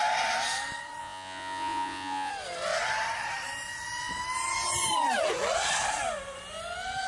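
FPV racing quadcopter motors whining, the pitch rising and falling as the throttle changes. The loudest moment comes about five seconds in as a drone sweeps past, its pitch dropping sharply.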